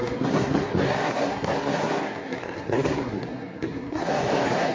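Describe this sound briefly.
Neighbourhood fireworks and firecrackers going off without a break: overlapping bangs and crackling that keep rising and falling in loudness.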